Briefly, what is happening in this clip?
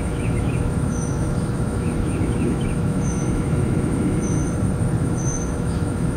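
Outdoor backyard ambience: a steady high insect drone, like crickets.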